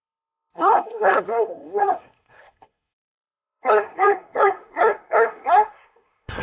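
A dog barking: four barks, then after a pause a run of six evenly spaced barks, about three a second. Near the end the barking gives way to a sharp click and a steady low rumble.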